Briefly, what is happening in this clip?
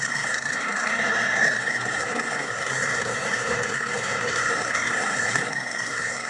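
Motorcycle engines running steadily.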